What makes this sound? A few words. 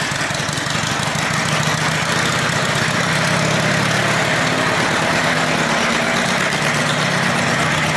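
motorcycle engine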